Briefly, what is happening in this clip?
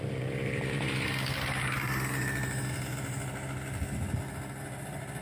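Motor vehicles passing along the road under a steady engine hum.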